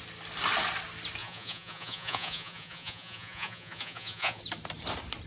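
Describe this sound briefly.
Bamboo stalks and their leafy tops rustling, swishing and knocking together as long cut bamboo poles are pulled and handled.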